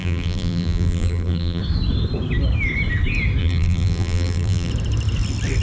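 Outdoor ambience: a steady low rumble of wind on the microphone with small birds chirping and calling intermittently over it.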